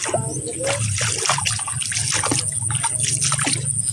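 Footsteps wading through shallow rice-paddy water: a quick, irregular run of splashes and sloshes.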